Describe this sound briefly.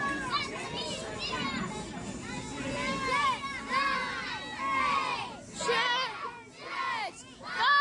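Crowd of children shouting and cheering together.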